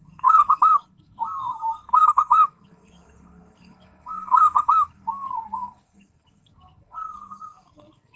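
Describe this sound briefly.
Zebra dove (perkutut) cooing.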